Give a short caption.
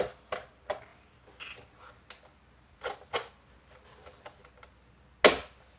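Plastic clicks and clacks of a Nerf blaster being handled as its trigger and buttons are worked: a dozen or so scattered clicks.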